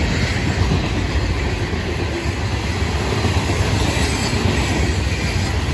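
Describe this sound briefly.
Freight train's hopper and covered hopper cars rolling past at track speed.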